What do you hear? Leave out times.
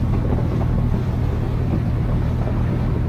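Outrigger boat's engine running steadily at cruising speed, a constant low drone, with wind and rushing water.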